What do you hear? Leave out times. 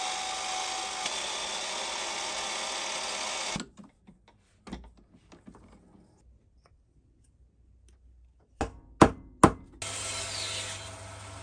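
A power tool running on wood in edited stretches, with a steady motor tone under it.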